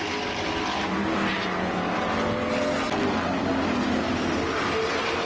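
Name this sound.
race car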